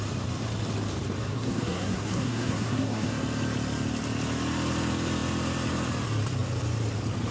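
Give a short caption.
ATV engines running along a bumpy dirt trail.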